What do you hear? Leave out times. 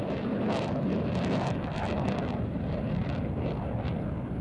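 Twin General Electric F110-GE-129 turbofans of an F-15QA fighter jet flying a display overhead, giving a steady, deep rumbling noise.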